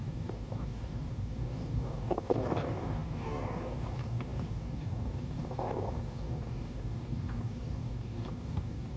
Sound effects > Animals
Dog Upset Stomach
The closeup sound of a dog's upset stomach gurgling.